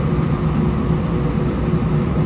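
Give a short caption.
Airbus A319's CFM56 jet engines at low thrust, heard inside the cabin as a steady hum and rush with no spool-up.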